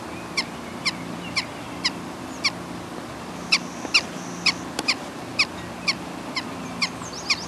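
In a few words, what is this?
prairie dog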